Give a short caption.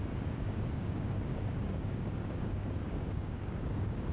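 Jabiru J160 light aircraft in level flight: its four-cylinder Jabiru 2200 engine and propeller run at a steady low hum under a heavy, even rush of wind noise on the microphone.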